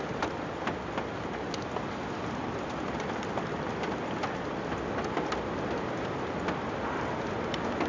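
Steady rain falling, with scattered sharper ticks of single drops landing close by at irregular moments.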